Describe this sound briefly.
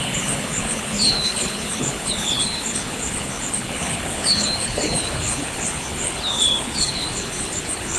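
Steady rush of a small waterfall tumbling through a rocky stream.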